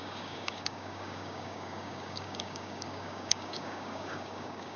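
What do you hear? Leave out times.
Crickets chirring as a steady high-pitched hiss over a low steady hum.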